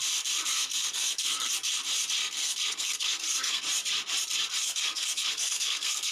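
Hand saw cutting through a thin wooden cage-frame batten, with quick steady back-and-forth strokes about three a second.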